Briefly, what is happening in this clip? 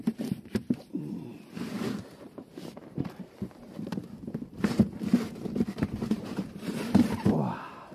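Handling noise as a caught zander is pushed into a fabric fish bag on the floor of an inflatable boat: rustling with many irregular knocks and clicks.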